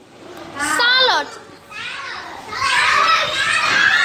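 Young children's voices in a classroom: one high-pitched call about a second in, then many children calling out together from about three seconds in.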